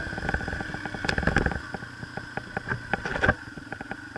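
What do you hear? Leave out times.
Yamaha TT-R125 dirt bike's single-cylinder four-stroke engine running steadily at low trail speed, with frequent rattles and knocks from the bike over the rough dirt track.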